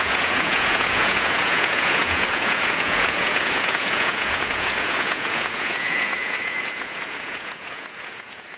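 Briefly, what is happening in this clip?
Audience applauding a choir in a large church.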